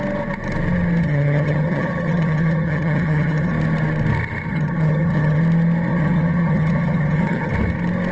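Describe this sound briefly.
Alfa Romeo 155 race car engine heard from inside the stripped cabin, held at high revs for long stretches. Its pitch drops briefly and climbs back a few times, at gear changes or lifts.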